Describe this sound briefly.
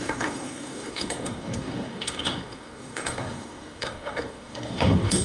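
Steel lathe parts being handled on the cross slide: scattered light metallic clicks and taps as the top slide's mounting plate is worked loose from its T-slot bolts and lifted off.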